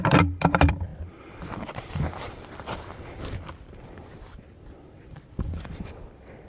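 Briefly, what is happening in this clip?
Metallic clicks and clacks from handling a Mauser 1918 Tankgewehr 13.2 mm anti-tank rifle as it is readied to fire.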